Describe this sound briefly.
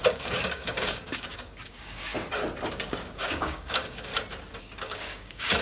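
Irregular clicks, taps and light knocks of hands handling cut plastic bottles and wire mesh on a wooden trap box.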